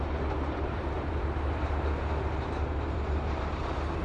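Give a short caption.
Jet airliner engine noise: a loud, steady rush over a low rumble.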